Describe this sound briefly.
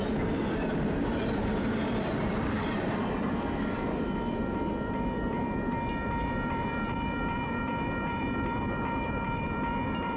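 Double-stack intermodal container train rolling past: steel wheels clattering over the rail joints, with faint wheel squeal.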